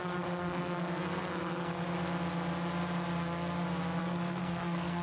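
DJI Air 3S quadcopter hovering, its four propellers giving a steady buzzing hum made of several fixed pitches, with the strongest a low drone.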